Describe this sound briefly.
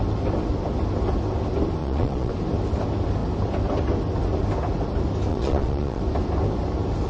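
Front-loading washing machine running: a steady rumble from the drum and motor, with scattered light clicks.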